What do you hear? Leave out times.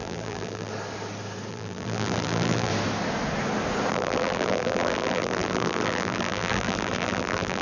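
Marine One, a Sikorsky VH-3D Sea King helicopter, running as it lifts off and climbs away, with a steady low hum from its rotors and turbines.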